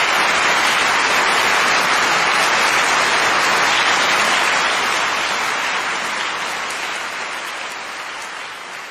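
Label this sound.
applause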